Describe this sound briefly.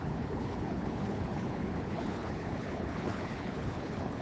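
Ocean surf.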